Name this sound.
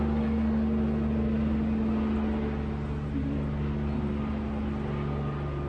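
drone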